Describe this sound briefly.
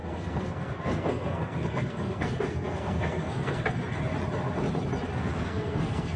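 Tatra T3SU tram running along the track: a steady rumble of wheels on rail and running gear, with scattered light clicks and knocks.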